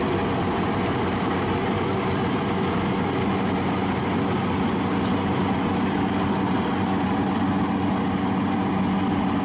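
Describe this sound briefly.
Yanmar AW82V rice combine harvester running under load as it cuts and threshes rice: a loud, steady engine and machinery drone.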